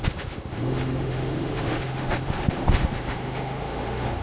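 Motorcycle engine running steadily at low speed, heard muffled from a phone in the rider's pocket, with a few knocks and one sharp thump about three seconds in.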